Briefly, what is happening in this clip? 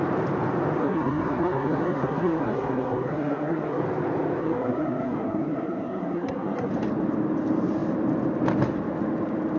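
A car driving at speed, heard from inside the cabin: a steady drone of road and engine noise.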